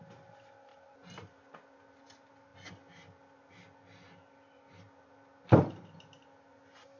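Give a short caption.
Steel milling-machine spindle parts being handled and fitted together by hand: scraping and clicking.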